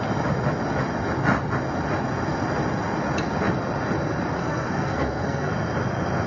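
Handheld propane torch burning with a steady hiss as its flame heats the press-fit pinion gear on a drill motor's shaft to loosen it. A few light metal clicks as a wrench is set against the gear, the loudest about one and a half seconds in.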